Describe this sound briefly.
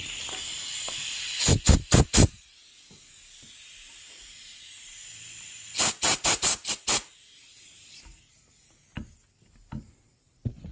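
Compressed-air blow gun clearing chips from a freshly tapped grease-fitting hole.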